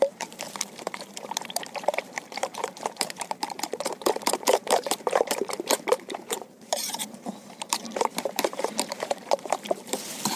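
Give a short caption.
A metal spoon stirring beaten quail eggs and chopped onion in a steel bowl: rapid clinks and scrapes of the spoon against the bowl with a wet sloshing of the egg mixture.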